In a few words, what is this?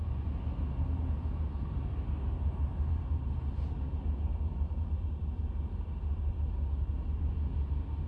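rumble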